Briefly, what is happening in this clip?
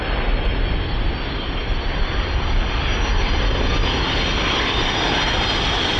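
Boeing KC-135 Stratotanker's four turbofan engines on approach with gear down, getting steadily louder as it comes closer.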